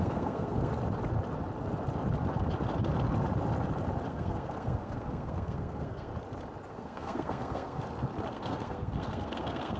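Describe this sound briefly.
Wind buffeting the microphone over the crunching rattle of a mountain cart's tyres rolling downhill on a gravel road. The cart is unpowered, so there is no engine.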